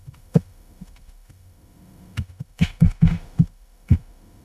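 Computer keyboard keystrokes: one lone keystroke, then after a pause a quick run of about nine keystrokes, as a password is typed.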